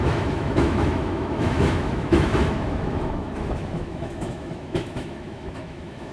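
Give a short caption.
Passenger express train running at speed: a steady rumble of wheels on the track, with a few sharp clacks over rail joints.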